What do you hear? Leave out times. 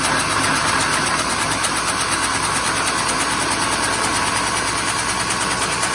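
Duplicating lathe running steadily: the motor hums while the rotating cutter head cuts a spinning wooden baseball bat blank, a continuous rush of wood being shaved away.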